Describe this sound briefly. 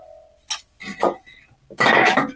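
Aluminium beer cans knocking and clinking as they are handled and set down on a wooden bar top.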